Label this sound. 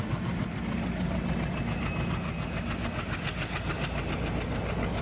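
diesel train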